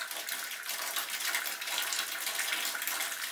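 Tap water running steadily into a plastic bin standing in a bathtub, filling it.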